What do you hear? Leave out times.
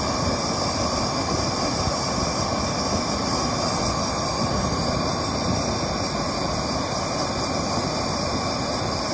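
Handheld gas torch burning steadily, its flame blowing into a can lined with heat-shielding paste to heat a small piece of steel: a continuous, even rushing noise.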